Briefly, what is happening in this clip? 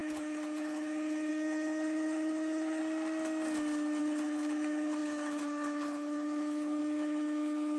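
Every Grow electric mill grinder running at full speed with a steady motor whine, grinding worm-chow pellets fed in a little at a time through its smallest mesh. Its pitch dips slightly a few times.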